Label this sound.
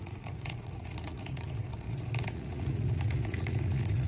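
pouring water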